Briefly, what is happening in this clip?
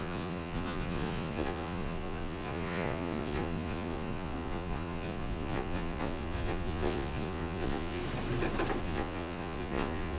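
Computer mouse clicking at an irregular pace, left and right clicks, over a steady faint hum.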